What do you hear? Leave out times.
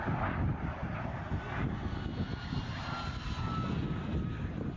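Turbine engine of a radio-controlled Jet Legend F-16 model jet in flight.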